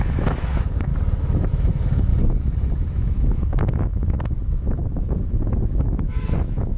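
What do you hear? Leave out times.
Royal Enfield Classic 350's single-cylinder engine running steadily while riding.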